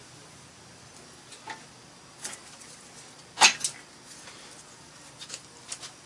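A crankshaft being set down into the freshly lubed main bearings of a bare Jeep engine block: a few light metal clicks, then a sharp clunk about three and a half seconds in as it lands, followed by a second knock and some small ticks as it is settled.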